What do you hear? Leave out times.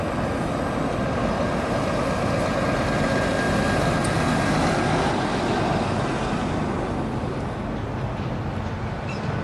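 Street traffic noise with a tram running past on its rails, a steady rumble of city vehicles.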